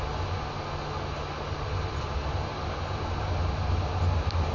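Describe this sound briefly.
Tram running along street track, heard from inside near the driver's cab.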